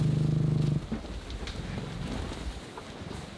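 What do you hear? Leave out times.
Wind buffeting the microphone throughout.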